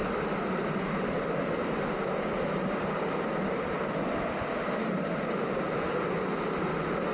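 A small waterfall splashing into a rock pool inside a narrow gorge: a steady rushing of water.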